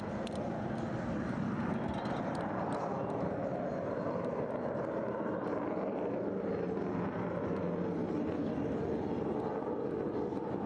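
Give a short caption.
Jet engines of the Blue Angels' F/A-18 Hornets flying in a four-plane diamond.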